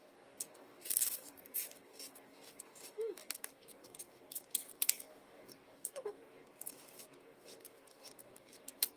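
Close-up chewing of a spoonful of rice and wonton: scattered mouth clicks and wet smacks. Three short high mews from a cat come a few seconds apart.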